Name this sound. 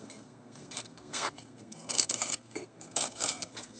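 dividers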